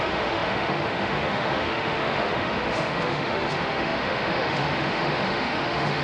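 Jet airliner engines running: a steady rushing noise with a faint high whine that rises slowly in pitch from about halfway.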